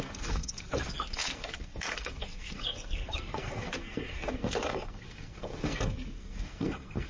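Knocks, clicks and rustles of someone moving about on a boat's deck and handling a fish and tackle, over a steady low rumble of water and wind against the hull.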